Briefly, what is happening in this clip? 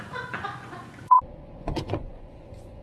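Brief voice sounds.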